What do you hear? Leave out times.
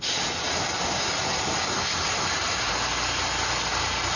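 Airbrush spraying paint onto a lure.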